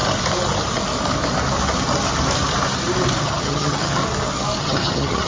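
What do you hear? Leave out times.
A LEGO train motor whirring and plastic wheels rattling along plastic LEGO track as a LEGO Gordon locomotive and its coaches run round the loop.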